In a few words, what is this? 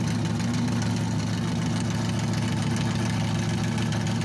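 car engine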